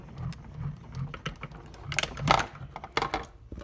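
Small hand-cranked die-cutting machine being cranked, drawing a sandwich of cutting plates, a steel die and cardstock through its rollers. An uneven low rumble runs for the first couple of seconds, then come several sharp clicks and clacks as the plates come through.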